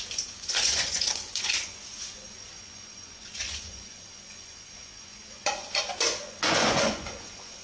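Metal ladle stirring soup in an aluminium pot: knocks and scrapes against the pot with splashing as soup is lifted and poured back, in two bouts, about half a second in and again about five and a half seconds in.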